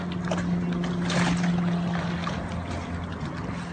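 A steady low motor hum runs over faint lapping of lake water, with a brief splash-like hiss about one and a half seconds in.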